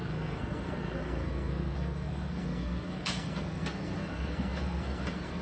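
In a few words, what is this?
chess pieces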